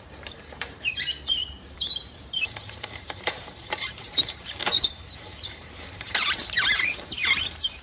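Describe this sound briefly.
Spade bit in a hand-turned brace boring into a wooden board.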